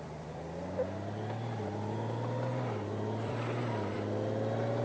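2019 Honda Gold Wing Tour's flat-six engine pulling away under acceleration. Its pitch climbs, then drops back three times as the dual-clutch transmission shifts up, with a thin whine rising steadily over it as speed builds. There is one short click about a second in.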